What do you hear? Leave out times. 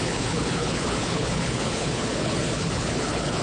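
Steady rushing hiss of water running in a large indoor fish tank.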